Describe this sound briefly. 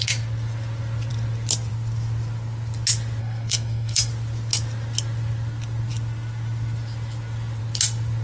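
Hogue Deka folding knife with carbon-fibre scales being flicked open and closed over and over: about thirty sharp, irregular clicks as the crossbar lock snaps and the blade seats. Its lock runs on a replacement omega spring made for a Benchmade Griptilian. A faint steady low hum lies underneath.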